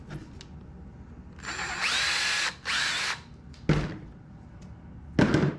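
Cordless drill spinning up with a rising whine that then holds for about a second, followed by a second shorter burst, while boring out a small plastic nose-gear part of a foam RC plane. A short knock follows, and then a louder knock near the end.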